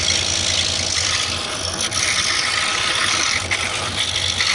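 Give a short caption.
DeWalt scroll saw running steadily, its blade stroking up and down as it cuts a curve in a thick board for a large script letter: a constant motor hum under a fast rattle.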